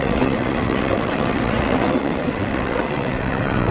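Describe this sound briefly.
CSX double-stack intermodal freight train passing close by: steady, loud noise of the well cars' wheels rolling on the rails.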